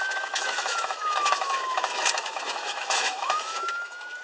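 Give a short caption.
Police car siren on a slow wail: its pitch sweeps up, holds high.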